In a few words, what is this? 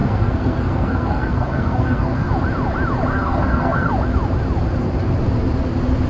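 siren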